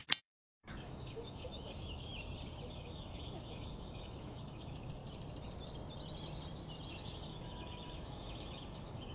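Two sharp clicks and a moment of dead silence at the start. Then small birds chirp and twitter continuously over a steady low outdoor rumble.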